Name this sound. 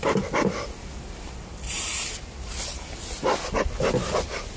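aerosol spray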